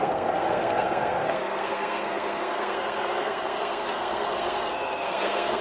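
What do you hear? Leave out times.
1/14-scale RC construction machine running: a steady engine-like hum with a higher motor whine that rises and falls several times.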